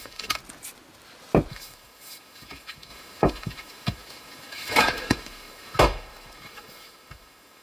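Axe and firewood knocking on a stump chopping block: four separate sharp wooden knocks, the loudest about five and a half seconds in as the axe bit is struck into the top of a small upright stick.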